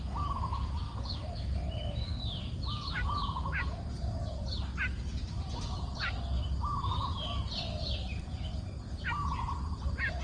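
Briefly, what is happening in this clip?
Several wild birds chirping and calling, with one short call phrase repeated again and again, over a steady low background rumble.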